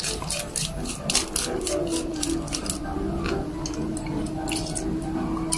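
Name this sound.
screwdriver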